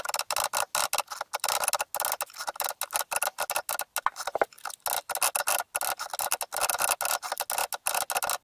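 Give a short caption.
Olivetti M20 typewriter (1928) typing rapidly.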